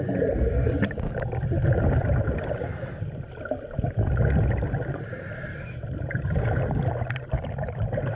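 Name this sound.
scuba bubbles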